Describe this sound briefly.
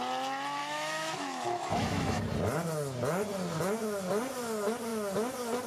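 Historic rally car engines revving hard through the gears, their pitch climbing and dropping again and again with each shift and lift. Several cars are heard in turn, the sound changing abruptly at the cuts between them.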